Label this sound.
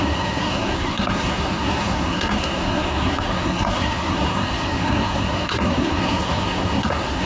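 cooking pot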